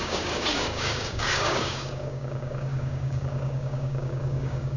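A rushing, hissing noise for about two seconds, then a low steady hum that pulses evenly.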